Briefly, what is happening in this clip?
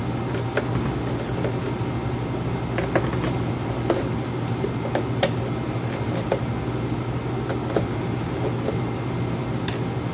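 Phillips screwdriver backing small screws out of the memory cover on an Itronix IX270 laptop's underside.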